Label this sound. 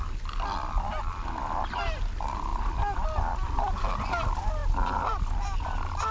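birds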